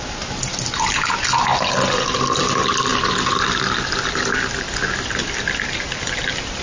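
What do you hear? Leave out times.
Milk poured from an enamel saucepan into a glass tumbler.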